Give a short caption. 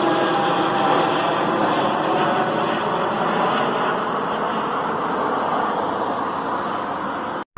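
Narrow-body airliner passing close by, its engine noise loud.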